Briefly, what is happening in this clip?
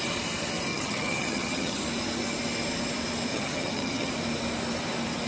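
Waldrich Siegen heavy semi-NC lathe turning a large metal cylinder, the tool cutting and throwing off curled chips. Steady, loud machine noise with a constant low hum and a few thin high whines held throughout.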